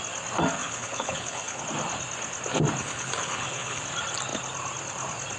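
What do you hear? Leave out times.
Insects chirring with a steady, high, pulsing buzz that sounds faint. A few dull knocks cut across it.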